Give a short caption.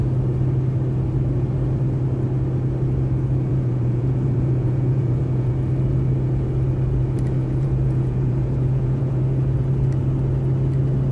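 A car cruising at freeway speed: a steady low engine hum over constant tyre and road rumble.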